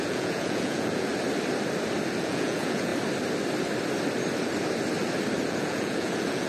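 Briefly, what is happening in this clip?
A river flowing past, a steady rushing of water.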